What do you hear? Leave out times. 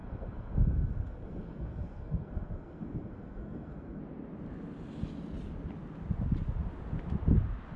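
Wind buffeting the camera's microphone.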